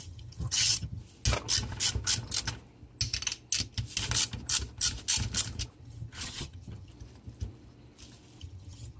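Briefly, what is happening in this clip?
Irregular metal clicks, taps and rattles as the head nuts are worked loose and the cylinder head is handled on a Zeda 80 two-stroke bicycle engine.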